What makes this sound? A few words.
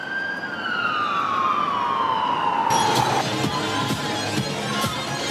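siren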